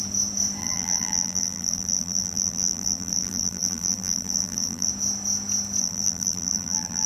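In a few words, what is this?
insect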